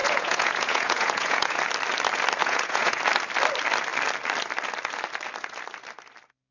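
Audience and performers applauding, a dense crowd of clapping that thins slightly and then cuts off abruptly near the end.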